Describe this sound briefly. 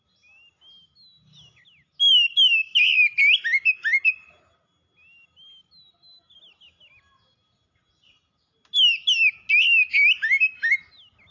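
Oriental magpie-robin singing.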